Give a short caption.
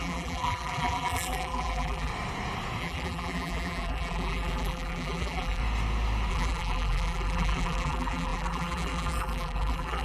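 Diesel engine of a JCB tracked excavator running under load as it digs and swings, its low rumble swelling and easing, with tipper trucks running nearby.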